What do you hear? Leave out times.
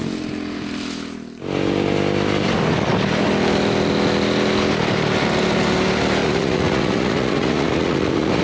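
Predator Ghost 212cc single-cylinder racing engine on a dirt kart at speed, its pitch rising and falling as the throttle comes on and off.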